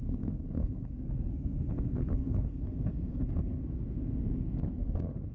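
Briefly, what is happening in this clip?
Wind buffeting and road rumble on the microphone of a bike-mounted GoPro Hero Session rolling at race speed, with frequent small knocks and rattles from the bike over the road surface.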